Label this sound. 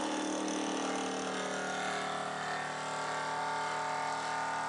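motor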